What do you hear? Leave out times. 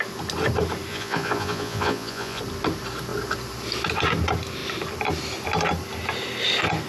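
Irregular metallic clicks and clinks of hand tools and drill bits being handled and sorted in a workshop.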